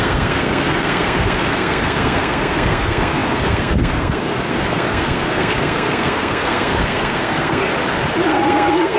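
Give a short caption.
Shallow surf washing steadily over shoreline rocks.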